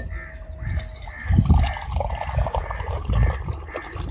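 Water pouring from a plastic cooler's tap into a steel tumbler, the stream starting about a second in and running on as the tumbler fills. Behind it, a short chirp repeats about three times a second.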